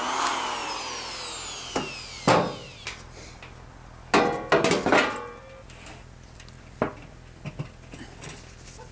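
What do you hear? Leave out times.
Angle grinder cutting a steel drum in repeated bursts.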